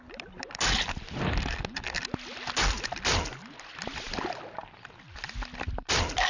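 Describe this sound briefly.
Red-bellied piranhas in a feeding frenzy, recorded underwater: churning, bubbling water broken by many sharp knocks and cracks, coming in loud, irregular bursts.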